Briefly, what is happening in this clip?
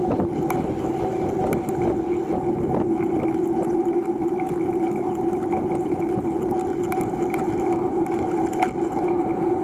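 TerraTrike recumbent trike rolling along pavement: a steady hum with road noise and many small clicks and rattles from the trike.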